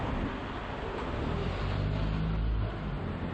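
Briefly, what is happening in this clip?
Street traffic noise, with a motor vehicle passing close by.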